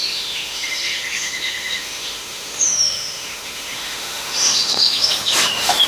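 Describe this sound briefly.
Several wild birds singing around a marsh, many short chirps and a brief trill.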